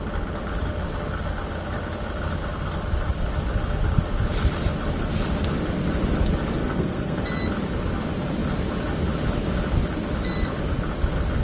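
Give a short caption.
Engine idling steadily, a low rumble with a steady hum.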